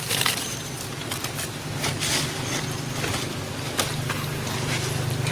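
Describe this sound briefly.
Dry leaves rustling and crackling in a few short bursts as macaques move on the leaf litter.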